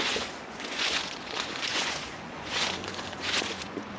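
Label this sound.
footsteps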